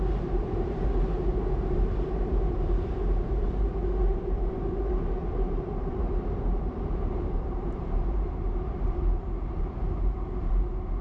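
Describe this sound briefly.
A train crossing a steel railway bridge, heard from the riverbank.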